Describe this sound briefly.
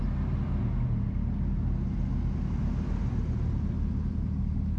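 Several classic and sports cars' engines running at low revs as they pull away.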